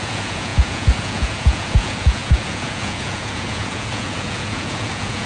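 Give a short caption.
Steady hiss of rain. A few short low thumps sound over it.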